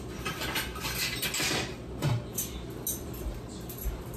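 Kitchen utensils and dishes clinking while ingredients are measured, with a louder short knock about one and a half seconds in and a smaller one just after two seconds.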